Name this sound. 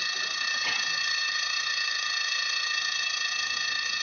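alarm clock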